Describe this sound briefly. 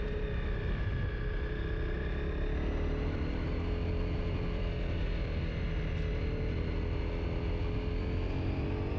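Honda CRF250 Rally's single-cylinder four-stroke engine running as the bike is ridden along a dirt track, its note stepping up and down with throttle and gear changes.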